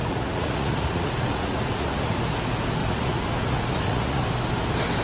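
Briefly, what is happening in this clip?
Steady rushing ambience of an underground light-rail station, ventilation-like noise with a low steady hum.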